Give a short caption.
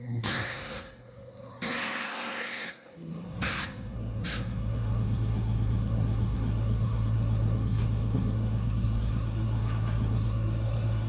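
Several short blasts of air blowing wood chips off a freshly cut end-grain larch bowl blank.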